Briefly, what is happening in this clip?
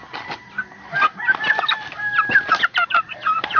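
A flock of Rhode Island Red and native chickens clucking busily while feeding.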